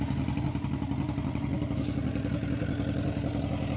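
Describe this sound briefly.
Motorcycle engine idling steadily, a fast even firing pulse.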